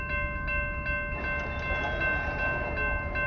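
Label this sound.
crossing bell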